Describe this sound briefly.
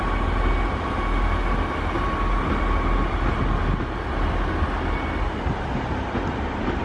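Northern Sprinter diesel multiple unit moving through the station with a continuous engine and wheel rumble.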